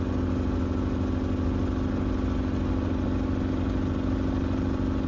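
Enstrom helicopter in cruise flight, its engine and rotors making a steady, unchanging drone with a constant hum, heard from the cockpit.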